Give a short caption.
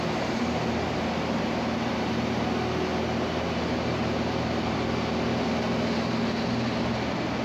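Diesel engines of mobile cranes running steadily while holding a lifted load: a low, even drone with a broad hiss over it.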